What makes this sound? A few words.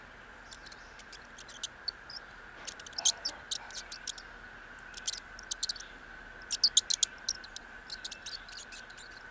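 mouse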